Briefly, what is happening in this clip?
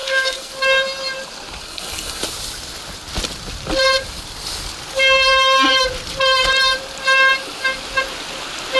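Mountain bike disc brakes squealing in repeated bursts of one steady, horn-like pitch as the rider brakes on and off down a rocky descent, with the rumble of tyres on the trail underneath.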